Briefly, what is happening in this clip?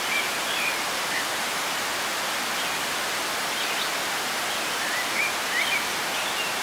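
A swollen river in flood rushing over granite rapids: a steady, even rushing noise.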